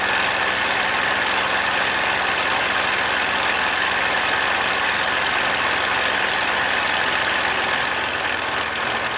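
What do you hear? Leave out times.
P-51 Mustang's V-12 engine and propeller droning steadily, heard from inside the cockpit with a loud rush of air over the canopy.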